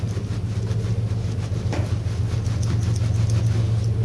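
Towel rubbing and patting over wet metal model train track: soft, faint cloth rustling with a few light ticks, over a steady low hum.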